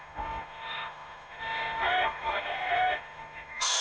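Footballers shouting out on the pitch, heard from a distance as a string of calls. They are appealing for a foul.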